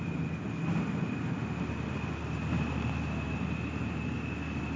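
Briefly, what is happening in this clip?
Engine of a cargo-laden vehicle running steadily as it drives a rough dirt road, heard from its roof.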